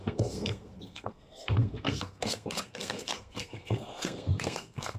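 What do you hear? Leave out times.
Playing cards being handled close by.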